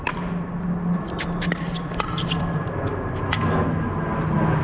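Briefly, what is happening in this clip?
Pickleball rally.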